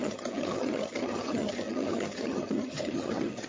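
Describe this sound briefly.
A wooden spoon beats a thin cake batter by hand in a bowl, in fast continuous strokes that slosh the batter and scrape against the sides of the bowl.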